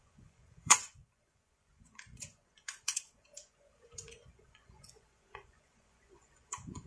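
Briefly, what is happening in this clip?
Scattered sharp clicks and taps of small plastic and metal parts being handled while the carburettor and throttle linkage are fitted on a Stihl MS250 chainsaw.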